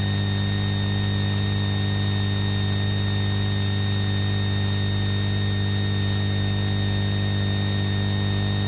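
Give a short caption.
Steady electrical mains hum and buzz with a thin high whine and hiss, unchanging throughout.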